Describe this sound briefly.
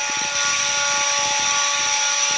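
Polybahn funicular car arriving at its station, heard from on board: a steady whine of several tones over a hiss.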